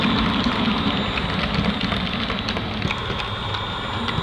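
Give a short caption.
OO gauge model train running on the layout, its wheels clicking irregularly over the track with a steady high motor whine.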